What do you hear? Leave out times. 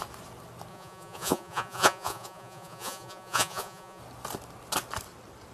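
A tarot deck being shuffled by hand: faint, irregular snaps and flicks of card edges, a dozen or so, over a faint steady low hum.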